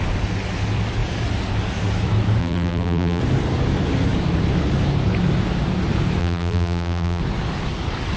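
Wind buffeting the microphone: a steady, rumbling rush of noise, heaviest in the low end.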